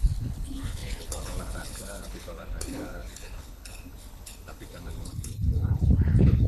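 Spoons and forks clinking against plates during a meal, with indistinct voices in the background. A low rumble comes up about five and a half seconds in.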